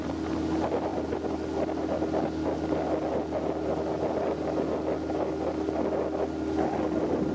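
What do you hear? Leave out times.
A small boat's motor running steadily while underway, its note holding even, with water rushing past the hull and wind on the microphone.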